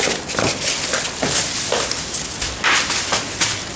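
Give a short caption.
Scattered soft footsteps, light knocks and rustles of a carried bag, irregular and quiet.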